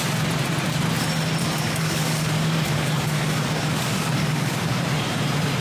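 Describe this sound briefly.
A steady low hum, like a motor vehicle engine running somewhere near, over outdoor background noise.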